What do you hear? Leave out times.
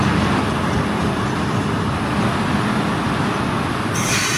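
Train rolling past and pulling away: a steady rumble of wheels on the rails that slowly fades.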